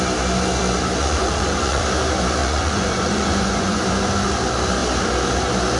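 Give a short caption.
Motorcycle engines running at speed inside a steel-mesh globe of death: a loud, continuous engine drone.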